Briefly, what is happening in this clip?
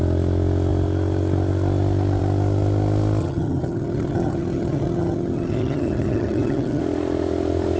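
Motorcycle engine running steadily under way on a gravel road.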